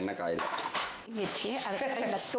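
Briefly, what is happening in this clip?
Steel plate and spoon clattering and scraping against a kadai as ridge gourd peels are tipped into the hot oil.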